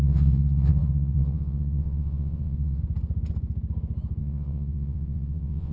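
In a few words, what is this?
utility vehicle engine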